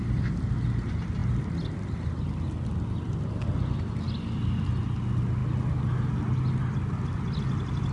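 Jeep Wrangler's engine running steadily at low speed, a low hum, with a few short bird chirps here and there.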